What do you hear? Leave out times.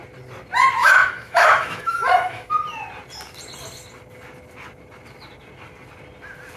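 A dog barking in short groups.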